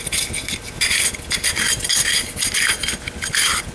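Sheet-metal air-cleaner cover on a Kohler V-twin engine being unscrewed and lifted off by hand: a quick run of light metallic clinks and scrapes.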